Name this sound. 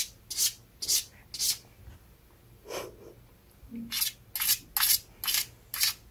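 cat eating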